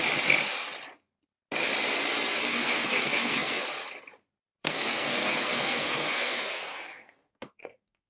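Blender's mini chopper attachment pulsing spinach leaves to chop them finely, not to a purée. One motor run ends about half a second in, then two more runs of about two and a half seconds each follow, each winding down as it stops. A few short, faint clicks come near the end.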